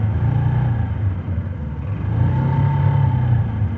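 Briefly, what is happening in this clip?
Honda Today 50cc scooter's four-stroke single-cylinder engine, heard from inside the under-seat helmet compartment while riding.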